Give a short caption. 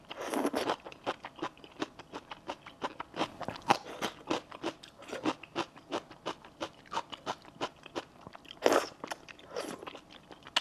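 Close-up mouth sounds of eating thick stir-fried rice noodles in a spicy sauce: steady wet chewing clicks, with several louder slurps of noodles spread through.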